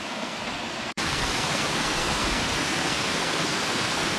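Mountain waterfall and the rocky stream below it rushing: a steady hiss of falling and tumbling water. It cuts out for an instant about a second in and comes back a little louder.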